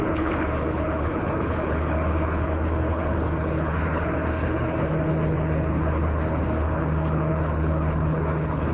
Port Richmond, Staten Island
night drones from the sewage works